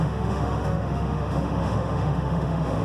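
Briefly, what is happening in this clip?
Steady engine drone of a farm tractor under way, heard from inside its closed cab.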